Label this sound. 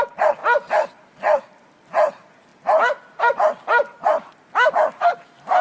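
dog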